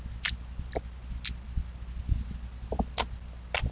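Close-miked mouth sounds of someone chewing mango: a few short, wet clicks at uneven spacing over a low steady hum.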